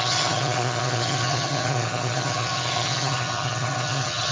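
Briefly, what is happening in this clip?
Brush cutter engine running steadily at high speed.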